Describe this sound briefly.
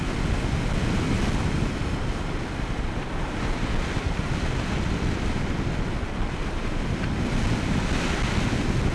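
Wind rushing over a selfie-stick action camera's microphone during a tandem paraglider flight.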